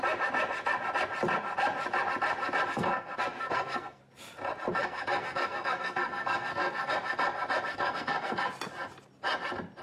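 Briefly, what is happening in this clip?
Coping saw cutting through a wooden knife-handle block in rapid, steady back-and-forth strokes, stopping briefly a few times along the cut.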